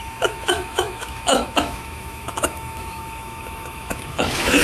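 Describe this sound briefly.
Several short bursts of laughter over a faint steady hum.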